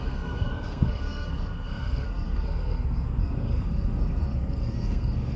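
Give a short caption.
Low, steady road and engine rumble inside a truck cab while driving, with insects chirping in an even rhythm outside.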